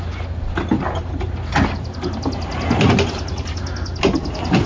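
Kids' electric ride-on UTV rolling over bumpy grass: scattered knocks and clicks from its plastic body and wheels over a low steady hum, with a brief burst of rapid high ticking midway.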